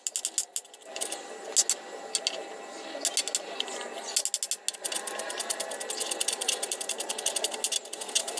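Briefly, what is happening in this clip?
Kitchen knife chopping on a wooden cutting board: quick runs of sharp taps as garlic is minced.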